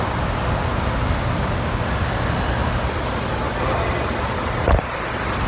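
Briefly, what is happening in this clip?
Steady background rumble and hiss of a large, quiet airport terminal at night.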